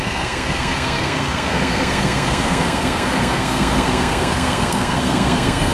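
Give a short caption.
Trenord double-deck electric multiple unit passing at speed.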